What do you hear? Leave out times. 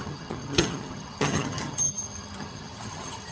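Mercedes-Benz Econic bin lorry running, its Terberg OmniDEL bin lifts raising and tipping wheelie bins, with repeated knocks and bangs of plastic bins against the lift and body.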